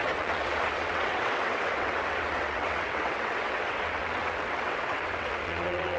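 A small audience applauding in a school gymnasium, steady clapping throughout.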